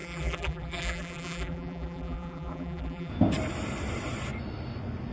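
Ghost box (spirit box) radio sweeping through stations: a steady hiss of static whose tone switches abruptly every second or two, with a brief louder blip about three and a half seconds in.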